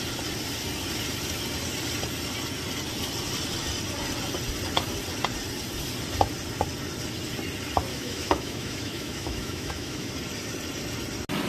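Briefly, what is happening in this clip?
Pork chunks sizzling in a frying pan as a wooden spatula stirs and turns them.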